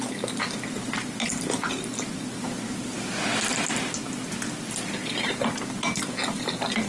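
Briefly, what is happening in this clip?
Close-miked mukbang eating sounds.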